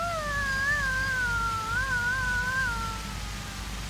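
A person's imitation of a cat's caterwaul, faint and distant: one long wavering call that slowly falls in pitch and fades out near the end.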